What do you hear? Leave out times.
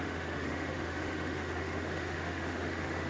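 An engine idling at a steady, even pace, with a low hum and no revving.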